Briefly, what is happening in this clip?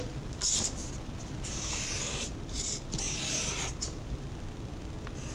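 Black Crayola washable marker drawing on paper: short, irregular scratchy strokes, with a few sharp clicks in between.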